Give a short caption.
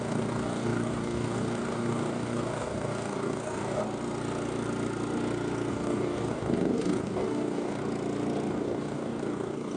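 Commercial 36-inch Yazoo/Kees walk-behind mower's engine running steadily while the mower is driven on a test run to check freshly adjusted drive belts.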